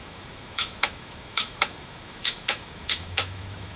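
Yamaha F90 power tilt-and-trim relay solenoids clicking as the trim button is pushed: four pairs of sharp, very loud clicks, with no sound of the trim motor running. The clicks show that the fuse is good and the solenoids are switching, while the tilt/trim motor itself fails to run.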